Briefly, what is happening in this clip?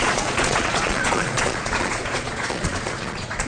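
Audience applauding, the clapping gradually dying away.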